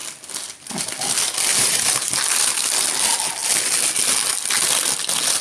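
A clear plastic packaging bag and the smaller plastic packets inside it crinkling as hands handle it. The crinkling is quiet at first and then busy and fairly loud from about a second in.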